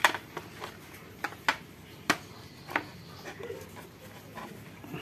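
Sharp clicks and light knocks of wooden machete sheaths and handles being handled and knocked together, a quick irregular series, most of it in the first three seconds.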